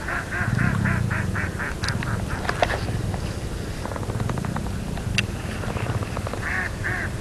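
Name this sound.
animal call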